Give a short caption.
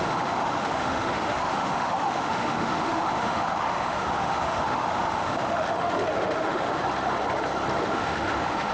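Miniature railway diesel locomotive's engine running steadily as it hauls the train along, heard from right behind it. The drone holds an even level.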